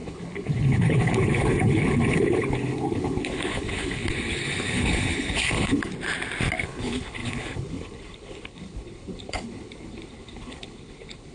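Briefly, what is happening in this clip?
Underwater sound of a scuba diver breathing.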